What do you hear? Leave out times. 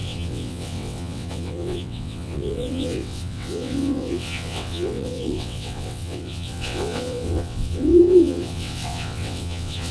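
Birds calling.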